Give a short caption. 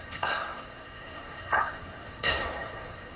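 Knife and fork clicking and scraping against a plate as a pizza is cut: about five sharp, scattered clicks with quiet between.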